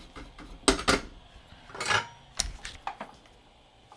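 Small hard tools clacking and rattling on a workbench: two sharp clacks about a second in, a short scraping rasp around two seconds, another clack, and lighter ticks between.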